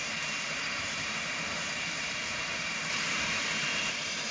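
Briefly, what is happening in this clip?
A Cessna Citation XLS's twin Pratt & Whitney Canada PW545B turbofans run with a steady loud rush and high whine.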